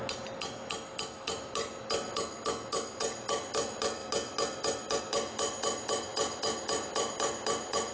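Steady series of light hammer taps, about three a second, each with a short metallic ring, driving a 6 mm steel dowel pin part of the way into a tool plate on a rotary indexing table.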